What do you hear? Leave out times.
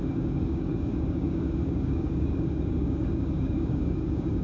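Cabin noise of a Boeing 737-700 on approach, heard from a seat by the wing: the steady drone of its CFM56-7B engines and airflow.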